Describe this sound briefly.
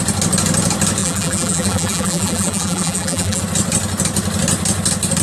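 Kohler Command 20.5 hp V-twin engine of a Craftsman lawn tractor idling while its carburetor's fuel mixture screw is adjusted.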